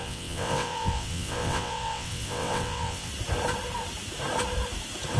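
Steam hissing from a 3-inch-scale Fowler R3 traction engine as it turns over slowly and struggles to run in reverse, with a faint regular pulse about once a second. The owner suspects the reverse valve timing is wrong.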